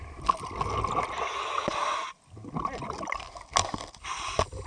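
A scuba diver breathing through a regulator underwater: hissing breaths and bubbling exhaust, with a few sharp clicks. The sound drops out abruptly a little past two seconds in.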